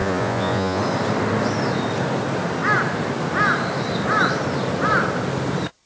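A crow cawing four times in quick succession, about three-quarters of a second apart, over a faint steady harbour hum. Fainter high chirps from small birds are heard too. Near the end the sound cuts out completely for a moment.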